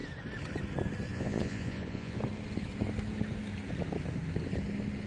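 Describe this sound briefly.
Brushless electric motor of a 1/4-scale RC dirt bike whining as it runs.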